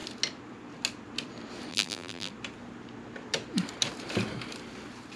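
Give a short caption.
Small plastic connectors and cables being handled and plugged into a fan controller block inside a computer case. Irregular sharp clicks and rattles.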